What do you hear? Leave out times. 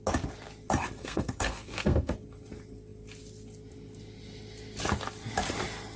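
Potato masher knocking irregularly against a stainless steel bowl as boiled potatoes are mashed.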